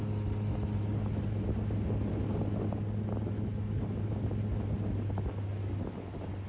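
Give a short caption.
Low vehicle rumble on a gravel road.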